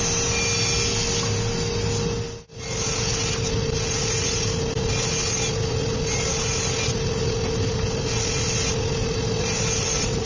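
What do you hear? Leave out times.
Bandsaw running with a steady hum.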